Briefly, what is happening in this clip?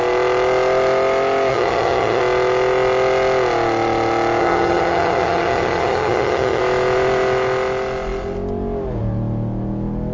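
Borla aftermarket exhaust on a 2017 Ford F-150 Raptor's 3.5-litre twin-turbo EcoBoost V6, heard while the truck accelerates.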